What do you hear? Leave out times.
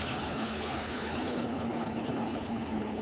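Forest harvester running steadily, with hydraulic whine as the LogMax 6000B head grips and feeds the stem.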